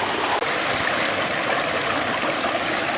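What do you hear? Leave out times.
Shallow stream running over stones.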